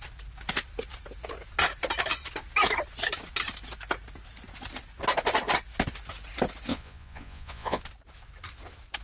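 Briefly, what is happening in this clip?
Dishes and cutlery being put away by hand: irregular clinks and clatters of plates, cups and silverware set down on the counter and into cabinet shelves.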